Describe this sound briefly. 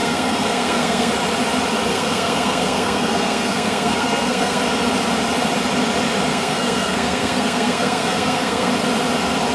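Airbrush spraying primer in light coats, a steady air hiss over the even hum of a spray booth's extractor fan.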